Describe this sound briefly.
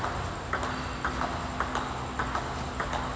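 Table tennis rally.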